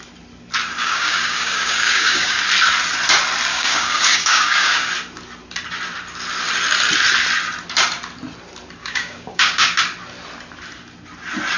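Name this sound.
slot car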